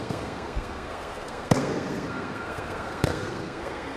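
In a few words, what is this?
mat slap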